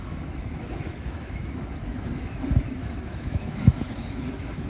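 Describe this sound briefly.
Slot cars racing on a multi-lane track: a steady whirring and whining from their small electric motors and pickups on the rails, with faint rising and falling whines as cars pass.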